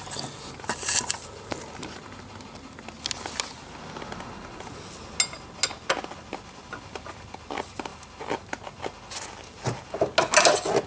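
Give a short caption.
Box-end wrench clinking and clicking on a scooter engine's 19 mm oil drain bolt as the bolt is loosened. The metallic clatters are scattered.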